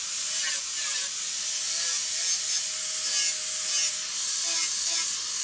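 Handheld angle grinder grinding a steel panel: a steady hiss of the disc on the metal, with the motor's whine wavering in pitch as the load changes.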